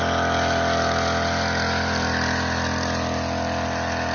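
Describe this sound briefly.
Knapsack power sprayer's small petrol engine running steadily at a constant speed while the lance sprays a fine mist.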